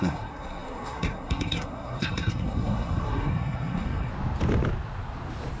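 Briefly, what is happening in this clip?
Steel brake rotor, hub and wheel bearing parts clinking and knocking together as they are handled.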